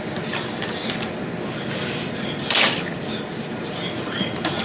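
Small metal clicks and taps of orthodontic hand instruments on braces in a patient's mouth, with one short, louder burst of noise a little over halfway through.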